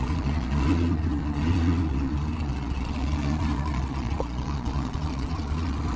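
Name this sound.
truck exhaust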